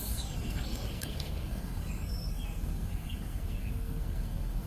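Outdoor ambience on a calm lake: a steady low rumble with scattered short bird chirps. A quick swish of a fishing rod being cast sounds right at the start, and a sharp click comes about a second in.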